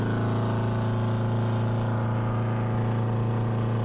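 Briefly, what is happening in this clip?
V8 diesel engine of an old semi tractor, heard from inside the cab while driving, running at steady revs with a constant deep drone.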